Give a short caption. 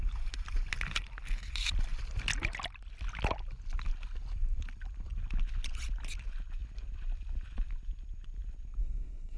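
Handling noise on a GoPro strapped to a walking dog's back: a steady low rumble as her movement jostles the camera.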